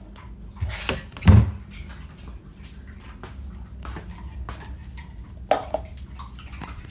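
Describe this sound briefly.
Kitchen cabinet and refrigerator doors being opened and closed, with sharp knocks and clicks.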